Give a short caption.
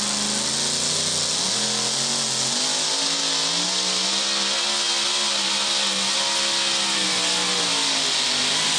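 Supercharged engine of a super modified two-wheel-drive pulling truck at full throttle under sled load, its pitch wavering.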